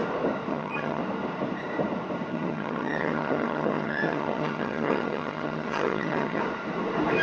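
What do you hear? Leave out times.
Running noise inside a passenger car of an electric train under way: a steady rolling rumble with scattered clacks of the wheels over the rail joints and a few faint steady tones.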